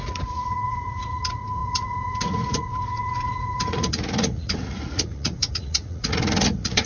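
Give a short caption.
Jeep Grand Cherokee ZJ sunroof motor running in the roof as the switch is held, with a steady low hum and many small clicks and knocks. The glass does not move, because the drive-cable sheaths have come loose from their brackets.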